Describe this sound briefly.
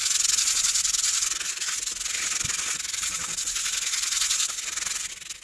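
Hand sanding of a steel spade blade: abrasive paper rubbed back and forth over the metal in quick strokes.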